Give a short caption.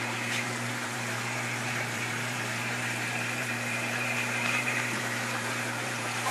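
Aquarium equipment running: bubbling water from air-driven sponge filters over a steady low hum.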